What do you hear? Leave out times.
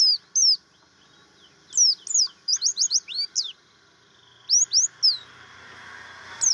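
White-eye (pleci, the buxtoni form) singing.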